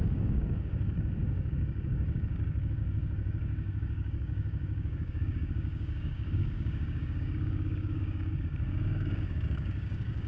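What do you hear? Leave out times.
Motorcycle engine running while under way, heard through a bike-mounted camera's microphone with a heavy low wind rumble.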